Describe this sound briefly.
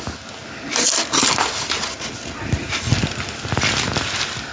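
Irregular scraping and crackling handling noise as a cardboard product box is held and turned close to the microphone.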